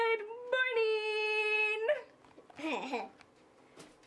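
A voice singing one long held note for about two seconds, then a short vocal burst with falling pitch, like a laugh.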